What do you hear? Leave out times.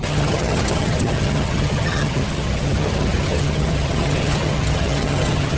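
Heavy wind-driven rain from a strong thunderstorm, with the gusty wind rumbling low on the microphone.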